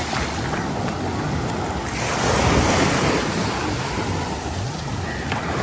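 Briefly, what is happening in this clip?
Sea surf: waves breaking and washing up the beach.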